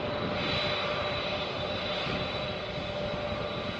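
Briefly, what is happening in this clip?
Lockheed C-5 Galaxy's four turbofan engines running as the big transport rolls along the ground, a continuous jet rumble with a steady high whine.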